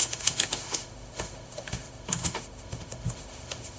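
Light, irregular metallic clicks and taps of a screwdriver and small parts on a Carter AFB carburetor while the choke housing is being fitted.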